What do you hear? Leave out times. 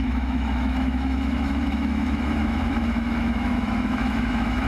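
Super stock race car's engine running hard at racing speed, heard from inside the car, a loud steady drone whose pitch rises and falls slightly lap by lap.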